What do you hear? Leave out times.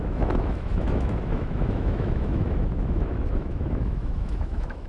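Wind buffeting a helmet-mounted action camera's microphone as a mountain bike descends a loose dirt singletrack, with a steady low rumble of tyres on dirt and frequent short knocks and rattles from the bike over bumps.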